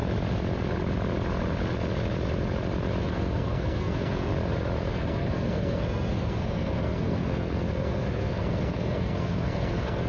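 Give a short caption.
Nine-cylinder radial aircraft engine running steadily on a parked plane, propeller turning. The engine is being run with cowl flaps open to cool off before shutdown.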